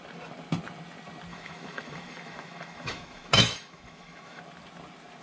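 A steel pot of clams boiling on an electric stove: a steady hiss over a faint low hum, broken by a few short knocks and clinks, the loudest about three seconds in.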